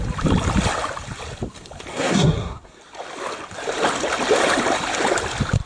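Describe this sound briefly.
A lemon shark splashing in shallow water as it is released, with water sloshing irregularly and wind on the microphone.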